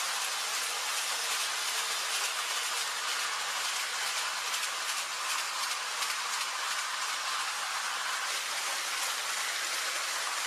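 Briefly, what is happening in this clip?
O-scale tinplate electric model train running on metal track: a steady clatter of wheels on the rails with a dense run of fine ticks.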